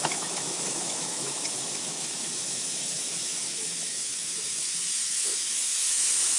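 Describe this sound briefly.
5-inch gauge live-steam model of a C2 Atlantic locomotive running along the track with a steady hiss of steam.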